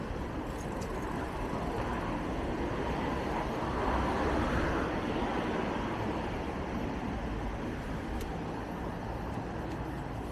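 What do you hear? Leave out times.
City street traffic: a steady rumble of cars, swelling as vehicles pass a few times.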